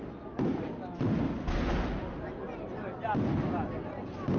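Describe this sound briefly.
Aerial fireworks display.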